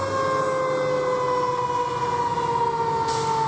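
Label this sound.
siren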